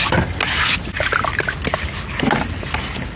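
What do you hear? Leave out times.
Irregular scraping and rubbing strokes of hand food preparation, with scattered sharp clicks.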